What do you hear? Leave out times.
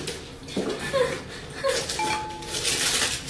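A handbag being handled: soft knocks and a short rustle.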